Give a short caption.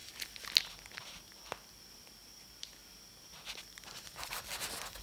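Plastic piping bag crinkling and bread crust crackling softly as cream cheese filling is piped into the cuts of a round loaf and the wedges are pried apart. The crinkles come in two spells.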